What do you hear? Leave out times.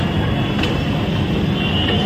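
A steady low background hum, with scattered light clicks and taps as hands spread minced mutton filling on a sheet of rolled dough and fold it.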